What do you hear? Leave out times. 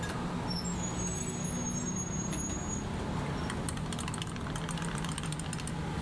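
Street traffic with a vehicle engine running, a steady low hum.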